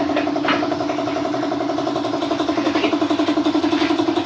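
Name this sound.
motor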